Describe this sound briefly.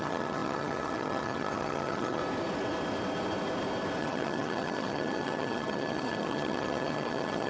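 Helicopter engine and rotor running steadily in flight, heard from inside the cabin: an even, dense noise with a few constant whining tones through it.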